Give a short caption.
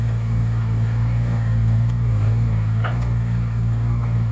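JCB 8018 mini excavator's diesel engine running steadily under work.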